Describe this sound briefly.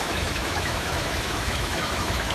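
Heavy rain falling steadily on a concrete patio and the surface of a swimming pool, an even hiss with faint scattered ticks of drops.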